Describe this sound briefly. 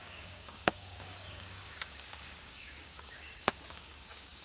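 Steady high-pitched drone of forest insects, with two short bursts of rapid chirping. Scattered sharp clicks and snaps are the loudest sounds.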